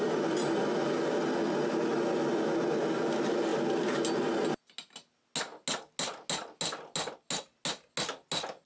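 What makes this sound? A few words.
hammer on anvil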